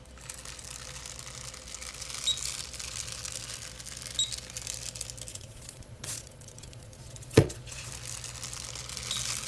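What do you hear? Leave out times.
Tissue paper rustling and crinkling as a handheld inkjet printer is slid across it and hands hold the sheet flat, with a few faint short high ticks.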